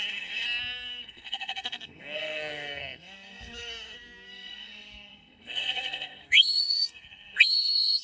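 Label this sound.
sheep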